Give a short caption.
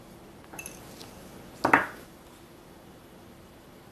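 Small clicks and taps of a brush and hands on a clear plastic chocolate mould tray and a bowl.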